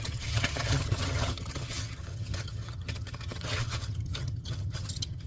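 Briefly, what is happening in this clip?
Plastic parcel packaging torn open by hand: a taped black plastic mailer crinkling and ripping in sharp crackles.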